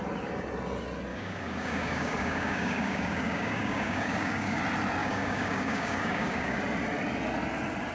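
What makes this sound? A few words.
propane torch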